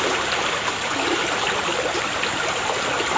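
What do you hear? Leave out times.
Shallow river flowing steadily over its bed: an even, continuous rush of moving water. A thin steady high tone sits above it, and a few faint clicks come through.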